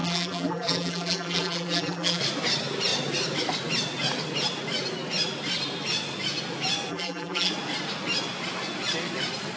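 Baby long-tailed macaque giving rapid, high-pitched distress squeals, about three or four a second, starting about half a second in.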